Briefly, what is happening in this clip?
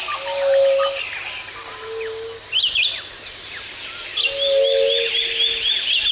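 Several birds singing and calling at once.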